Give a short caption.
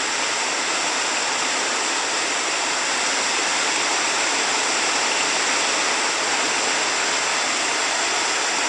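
Steady rain falling on grass and leafy plants: an even, dense hiss with no single drops standing out.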